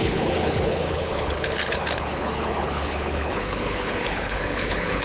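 A few short metallic clicks, two close together about one and a half seconds in and one near the end, as bolts are set by hand into the plastic rocker cover of a 1.6 HDi diesel engine. A steady low hum runs underneath.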